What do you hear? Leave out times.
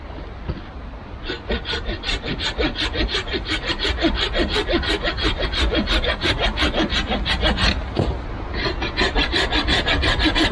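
Husqvarna folding pruning saw cutting through wood by hand, with rapid back-and-forth rasping strokes in three runs separated by short pauses. The coarse teeth make an aggressive cut, and there are a few sharp knocks along the way.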